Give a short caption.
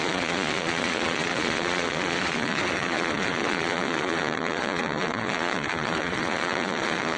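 Steady noise of a Subaru XV driving along a dirt track: wind on the microphone over tyre and road rumble, with no distinct engine note.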